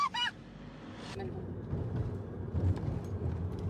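Low, steady rumble of a car's engine and tyres heard from inside the cabin while driving, swelling briefly about two to three seconds in.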